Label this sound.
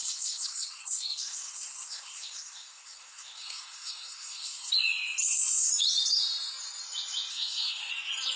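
bird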